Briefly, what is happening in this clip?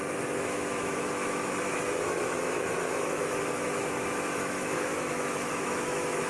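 Motorboat engine running steadily at towing speed.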